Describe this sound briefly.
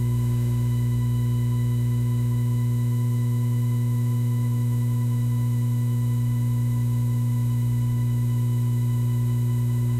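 Steady electrical mains hum, a low drone with thin higher tones over it, unchanging throughout and with no other sound.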